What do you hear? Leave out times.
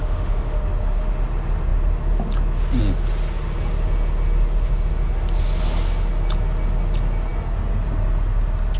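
Steady low rumble with a faint steady hum underneath.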